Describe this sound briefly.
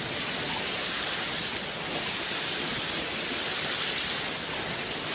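Steady, even water noise: a dense rain-like hiss that holds at one level without breaks.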